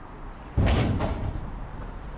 Listening to recycling #WLD2018